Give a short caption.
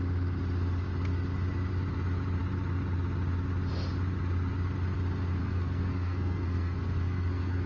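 Yamaha four-stroke snowmobile engine idling steadily.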